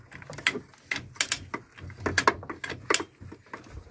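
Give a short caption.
Irregular metal clicks, clinks and knocks from hand work on the gearbox and its mounting bolts as it is fitted to the engine, coming in clusters with short pauses between them.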